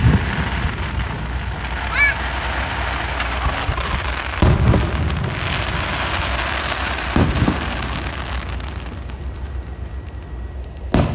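Aerial fireworks shells bursting: four sharp bangs a few seconds apart, each trailing off briefly, over a steady background hiss.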